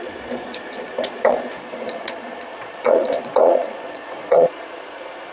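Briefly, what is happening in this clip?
Light clicks and a few short knocks of a metal screw and screwdriver being handled against a wooden board.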